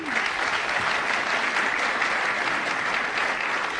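Audience applauding: steady, dense clapping from a large crowd at the close of a speech.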